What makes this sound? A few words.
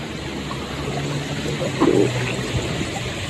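river water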